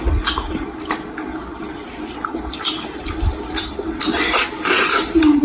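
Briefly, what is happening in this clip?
Close mouth sounds of eating mutton curry by hand: chewing, and biting and sucking meat off the bone, with small wet clicks.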